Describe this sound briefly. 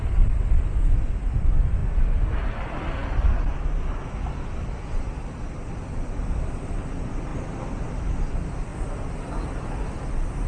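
Wind buffeting the microphone with a steady low rumble.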